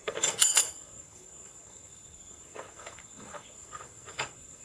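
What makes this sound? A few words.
file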